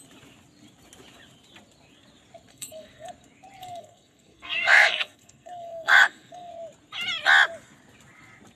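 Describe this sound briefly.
House crows calling while feeding: runs of short, slightly rising calls.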